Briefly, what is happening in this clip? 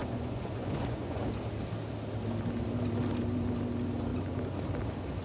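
A car driving on an unpaved dirt road: steady engine and tyre rumble, with a faint hum that rises and fades a few times.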